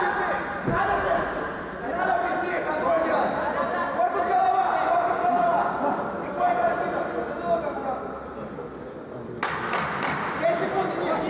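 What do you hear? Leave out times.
Several people shouting and talking over one another in a large, echoing hall.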